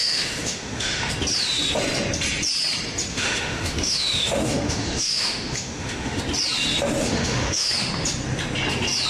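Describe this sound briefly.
A paper tray forming machine running through its cycle.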